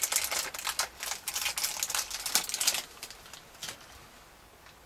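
Clear plastic bag of kit parts crinkling and rustling as it is handled, with small plastic pieces clicking. The sound is dense for about three and a half seconds, then thins to a few light ticks.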